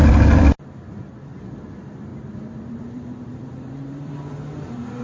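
A loud low rumble cuts off abruptly under a second in. Then a car engine hums quietly from inside the cabin, its pitch rising slowly as the car gathers speed.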